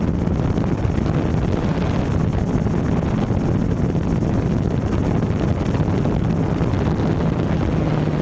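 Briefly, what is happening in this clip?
Multirotor camera drone's motors and propellers buzzing steadily in flight, picked up by the onboard microphone.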